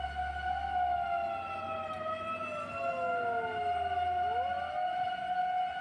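Fire engine sirens sounding together: one holds a steady high tone, while a second slides slowly down in pitch and sweeps quickly back up about two-thirds of the way in. A low engine rumble runs underneath and fades out near the end.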